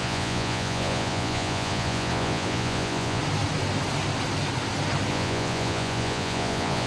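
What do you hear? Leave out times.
Water from an indoor wall fountain spilling in a sheet over a stone ledge into its basin: a steady splashing rush.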